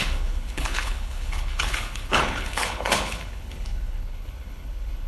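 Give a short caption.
Footsteps crunching and scuffing on grit and debris on a concrete floor, a handful of irregular steps.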